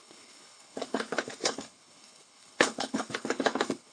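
A small stamp tapped quickly and repeatedly on an ink pad, in two runs of about a second each at roughly eight taps a second, then a single tap near the end.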